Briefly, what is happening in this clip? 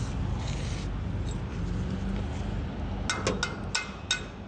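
A steady low rumble.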